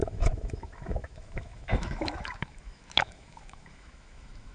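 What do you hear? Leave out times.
Seawater sloshing and splashing around a camera held at the surface as it dips in and out of small waves: irregular slaps and gurgles.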